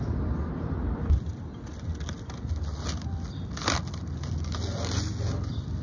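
Plastic cling film crinkling and crackling as it is peeled off a glass bowl. The crackles start about a second in and come irregularly, with one sharper crackle about three and a half seconds in.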